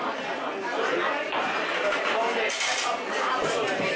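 Indistinct background chatter with a few sharp clinks of hard objects knocking together, spread through the middle and latter part.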